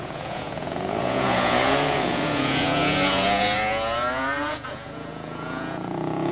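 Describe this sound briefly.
Vintage racing motorcycle engines revving hard through a bend. The pitch swings up and down with the throttle and climbs as the bike accelerates away.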